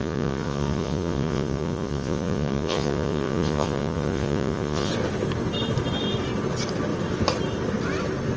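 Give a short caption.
Steel ladle stirring and scraping in an aluminium cooking pot, with irregular light clicks and scrapes of metal on metal, over a steady low rumble.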